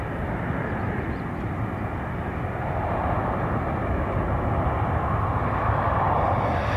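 Cessna Citation 560XL business jet's twin Pratt & Whitney Canada PW545 turbofans at climb power, heard from behind as the jet climbs away: a steady jet roar that grows louder and brighter from about three seconds in.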